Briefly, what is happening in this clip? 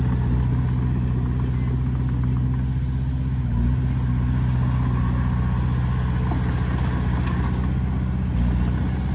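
Large diesel engine of heavy earthmoving machinery running steadily at a low, even note, which shifts slightly a few times.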